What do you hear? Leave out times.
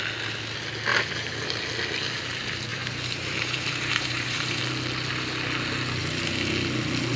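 Water from a garden hose spraying onto soil and plants with a steady hiss.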